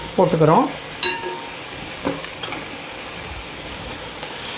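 Boiled black chickpeas with onions sizzling in a little oil in a black kadai, stirred with a perforated steel ladle. The ladle scrapes and clinks against the pan, with a sharp ringing clink about a second in and another softer knock a second later.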